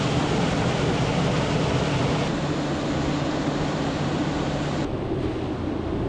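A vehicle engine running steadily under a dense rushing noise, with sudden shifts in the sound about 2.5 and 4.9 seconds in.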